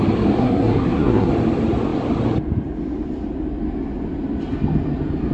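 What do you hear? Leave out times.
Berlin U-Bahn train rumbling in an underground station.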